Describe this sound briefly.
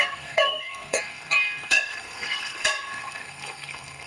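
Hot oil tempering sizzling in green pea curry, the sizzle fading away.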